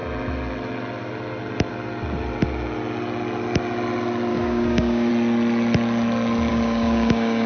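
Powered parachute's engine and propeller droning in flight, growing louder about halfway through as the craft passes low overhead. A few sharp ticks are heard along the way.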